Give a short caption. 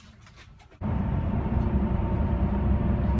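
Cabin noise inside a moving express coach: a loud, steady low rumble of engine and road.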